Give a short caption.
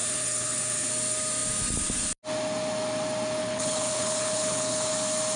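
Small electric motor running with a loud, steady whir and a fixed hum tone.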